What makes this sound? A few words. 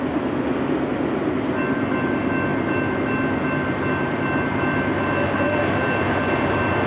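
train horn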